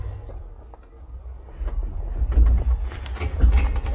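Tesla Cybertruck's all-terrain tires rolling slowly over a dry, sandy dirt trail, crunching and crackling over sticks and debris, with a heavy low rumble of the truck body and wind on the outside mic. The crunching grows busier and louder from about one and a half seconds in.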